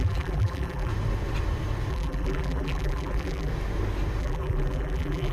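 A steady low hum under a faint even hiss, with a few faint light ticks.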